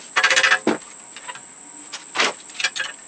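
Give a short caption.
Scattered metallic clicks, clanks and short scrapes of a large adjustable wrench on a bicycle bottom bracket lockring and of the crankset being fitted to the frame.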